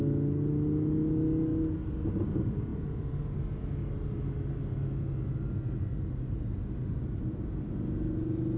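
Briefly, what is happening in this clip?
Audi R8 V10 Plus's naturally aspirated 5.2-litre V10 heard from inside the cabin over steady tyre and road rumble, at moderate speed.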